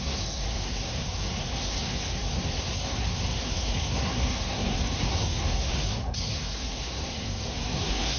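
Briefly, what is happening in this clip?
Compressed-air spray gun hissing steadily while spraying base coat, over a steady low rumble.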